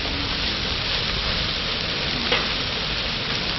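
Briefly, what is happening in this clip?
Cajun-spiced chicken breasts sizzling steadily on a large flat-top griddle.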